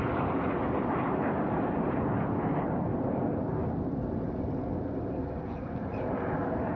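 BAE Hawk T1 jet trainers flying over in formation: a steady jet roar with a deep rumble, easing slightly for a moment about five and a half seconds in.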